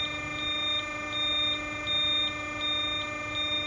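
Hydraulic press's safety alarm beeping at an even pace, about four high beeps every three seconds, over a steady machine hum. The alarm signals that the light curtain has been broken and the press has stopped, and it is waiting for a reset.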